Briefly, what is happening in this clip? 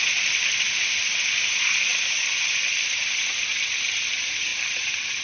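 Split, vinegar-marinated milkfish (daing na bangus) frying in hot oil in a wok, a loud, steady sizzle.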